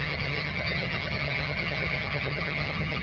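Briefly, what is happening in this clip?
Small boat engine running steadily, with a fast even firing beat and a steady high whine over it.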